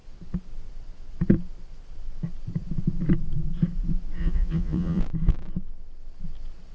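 Handling noise from the camera and its pole mount being moved: a run of knocks, clicks and rubbing, thickest between about two and five and a half seconds in.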